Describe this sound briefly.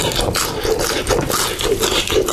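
Close-miked chewing and crunching of sauce-glazed spicy fried chicken, a continuous run of crisp crackles from bite after bite.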